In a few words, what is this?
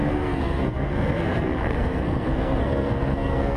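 dirt bike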